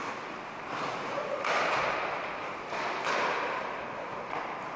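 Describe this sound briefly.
Ice hockey play in an echoing indoor rink: repeated clacks and thuds of pucks and sticks striking, with skates scraping the ice between them.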